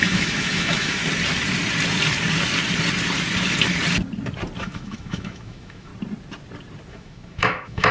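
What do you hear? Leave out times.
Chef's knife chopping button and king oyster mushrooms on a wooden cutting board.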